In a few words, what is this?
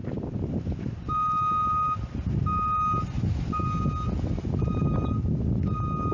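backup alarm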